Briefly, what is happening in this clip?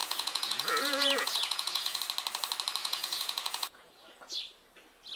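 Birdsong.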